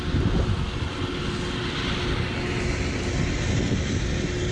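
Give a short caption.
Wind gusting and buffeting the microphone, over a steady mechanical drone that holds for most of the stretch.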